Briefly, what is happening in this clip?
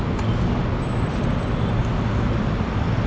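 Steady low rumble of city traffic noise.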